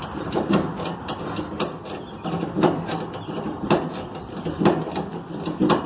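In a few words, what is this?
hydraulic jack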